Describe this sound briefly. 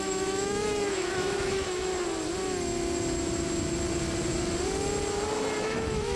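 Radio-controlled model aircraft's motor and propeller heard from on board in flight.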